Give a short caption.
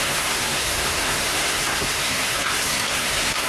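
Kakiage fritters simmering in mentsuyu broth with beaten egg in a frying pan.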